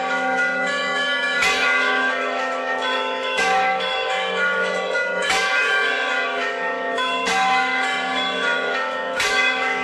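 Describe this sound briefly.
Church bells of a five-bell ring tuned in G, played as a 'grossa accompagnata'.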